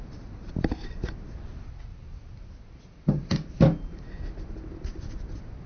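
Handling knocks and rubbing as the cordless multitool is moved about on a wooden workbench: two light knocks about a second in, then three louder knocks in quick succession a little past three seconds in.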